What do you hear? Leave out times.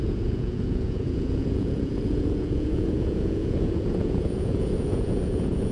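Heavy wind rushing over the microphone of a motorcycle on the move, with a Yamaha FZS1000's inline-four engine running underneath.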